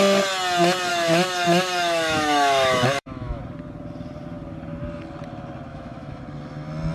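Yamaha supermoto motorcycle revved repeatedly, its pitch shooting up and sinking back several times. About three seconds in it cuts to a quieter, steadier sound of motorcycles riding at a distance, which grows louder near the end as they come closer.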